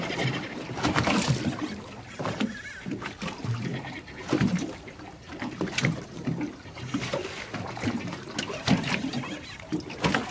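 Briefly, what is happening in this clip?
Water slapping and lapping against the hull of a small drifting fishing boat in irregular surges.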